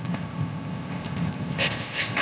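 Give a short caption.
A paperback picture book being opened.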